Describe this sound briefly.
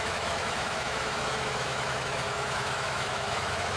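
Harley-Davidson Softail Deluxe's air-cooled Twin Cam 103 V-twin idling steadily, just after being started.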